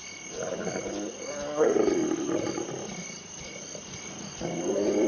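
Lions giving two drawn-out low growling calls, one about half a second in and another near the end, over the steady chirping of crickets at dusk.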